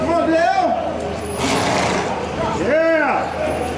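Onlookers shouting drawn-out calls of encouragement, one long rising and falling shout about three seconds in, with a short rushing hiss around the middle.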